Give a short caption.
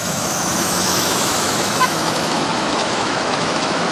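Ride-on miniature train of a 46 class locomotive and fourteen carriages rolling past on the track, a steady rumble of wheels on the rails.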